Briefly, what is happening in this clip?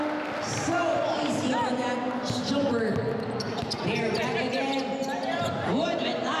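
A basketball bouncing on an indoor court, with crowd voices chattering throughout and echoing in a large gymnasium.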